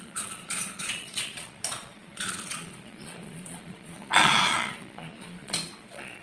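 Close-up chewing of a raw green bird's eye chili (cabai rawit hijau), with quick crisp crunching clicks at first that thin out. About four seconds in there is one louder mouth noise.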